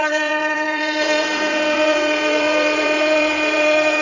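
X-Carve Pro CNC router's spindle whining steadily as the bit mills a plastic pickguard sheet. The whine holds several steady tones, and its sound shifts about a second in.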